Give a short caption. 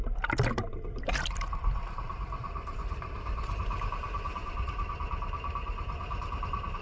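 A fishing boat's engine running continuously.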